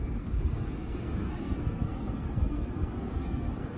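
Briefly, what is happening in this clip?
Street traffic noise around electric city buses moving at low speed, with irregular low thumps of wind on the microphone.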